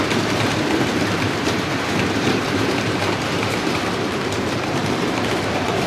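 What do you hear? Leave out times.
HO scale model freight trains rolling through a station.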